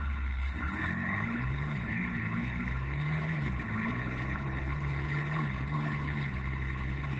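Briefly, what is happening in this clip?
Off-road motorcycle engine running under way on a gravel track, heard from a camera mounted on the bike.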